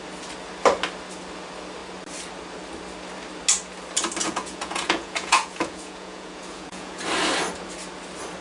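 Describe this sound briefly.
Sharp metal clanks and clicks as steel pieces are set against and pulled off a homemade electromagnet.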